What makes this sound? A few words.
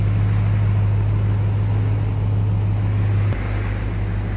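truck engine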